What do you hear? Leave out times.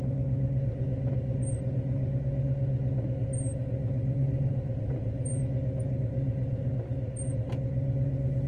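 A 1965 Pontiac LeMans engine running steadily, heard from inside the car.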